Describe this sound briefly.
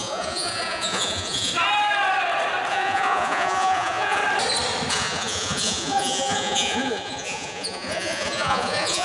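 A basketball dribbled and bouncing on a hardwood gym floor during play, with players' indistinct voices, all echoing in a large gym.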